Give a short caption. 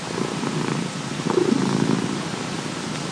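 Red tabby cat purring softly and steadily.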